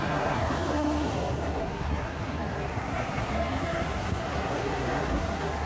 Sound effects > Vehicles
Sun Dec 21 2025 (4)
road, truck, highway